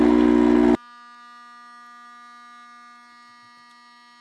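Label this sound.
ice cubes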